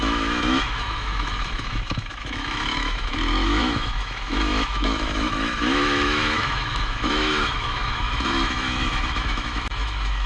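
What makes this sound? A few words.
dirt bike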